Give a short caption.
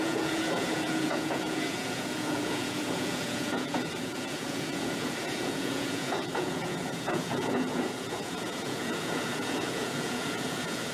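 Running sound of a Kotoden 1300 series electric train (former Keikyu 1000 series), heard from inside the car.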